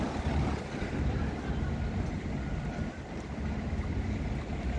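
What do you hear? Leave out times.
Road traffic: vehicles running, a steady low rumble.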